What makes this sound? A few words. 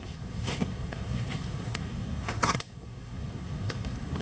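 water pouring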